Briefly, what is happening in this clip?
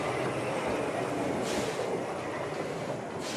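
Hunslet Austerity 0-6-0ST saddle tank steam locomotive running slowly past.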